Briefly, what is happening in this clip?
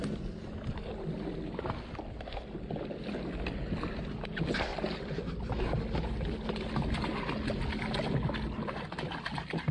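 Jet ski engine idling low under water sloshing and splashing against the hull, with scattered sharp knocks and clatter as the rope is handled.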